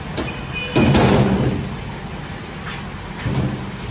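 Heavy round metal lid of a giant cooking pot being slid and lifted off. There is a sharp click early, then a loud metal scrape about a second in, and softer knocks near the end.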